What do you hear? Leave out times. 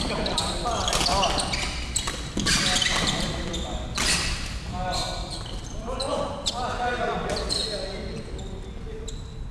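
Badminton rallies in an echoing sports hall: rackets strike the shuttlecock in repeated sharp cracks at irregular intervals, among players' footfalls on the wooden court floor.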